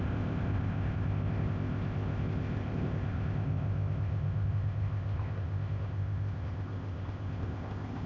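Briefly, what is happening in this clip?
Snowmobile engine running while being ridden.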